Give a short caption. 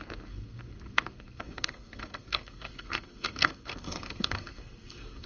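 Irregular small clicks and ticks of a precision screwdriver turning the terminal screws on a wired switch, along with handling of the plastic panel.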